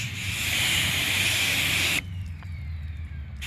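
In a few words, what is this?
pressure washer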